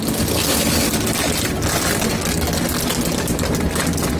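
Crinkling of a plastic Happy Meal toy packet as it is worked open: an irregular crackle of many small clicks, busiest in the first two seconds.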